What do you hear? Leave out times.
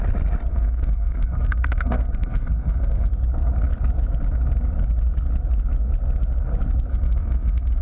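Steady low rumble of a Cannondale full-suspension mountain bike rolling on a gravel path, heard from a frame-mounted camera: tyre noise and frame vibration, with wind on the microphone and a few sharp clicks.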